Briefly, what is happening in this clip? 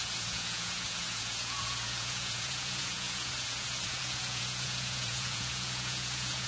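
Man-made stone waterfall: water spilling in thin streams over stacked stone blocks and splashing onto the rocks below, a steady, even splashing hiss.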